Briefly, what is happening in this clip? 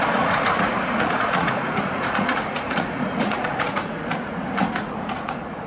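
Miniature ride-on railway train running along the track, its wheels clicking over the rail joints, fading steadily as it moves away.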